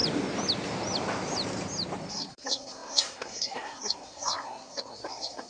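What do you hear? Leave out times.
Chicken chicks peeping.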